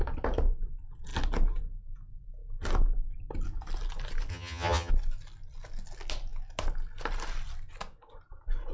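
Handling of a shrink-wrapped cardboard trading-card hobby box on a table: several short knocks as boxes are moved and set down, and plastic shrink wrap crinkling and tearing as the box is unwrapped.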